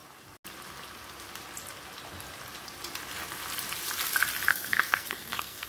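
Chicken 65 pieces deep-frying in hot oil in a cast-iron kadai: a steady, crackling sizzle that grows louder in the second half, after a brief cut-out less than a second in.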